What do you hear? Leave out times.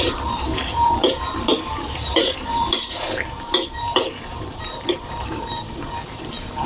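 A metal spoon stirring a saucy stew of bottle gourd and sardines in a metal wok, with many irregular sharp clinks and scrapes of the spoon against the pan.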